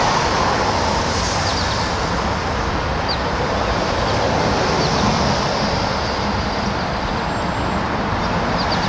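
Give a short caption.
Steady outdoor background noise, a low rumble with a hiss over it, and a few faint, short high chirps.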